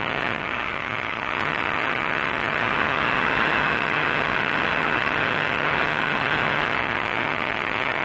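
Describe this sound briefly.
Steady hiss and hum of an early film sound recording, with no distinct events. Its level shifts a few times.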